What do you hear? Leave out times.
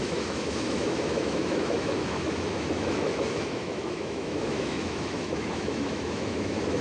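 Mixed freight train's cars rolling past close below: a loud, steady rumble and clatter of steel wheels on rail.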